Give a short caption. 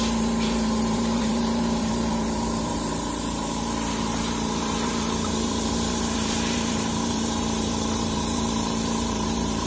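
Small airbrush compressors running with a steady hum, under the hiss of airbrushes spraying paint.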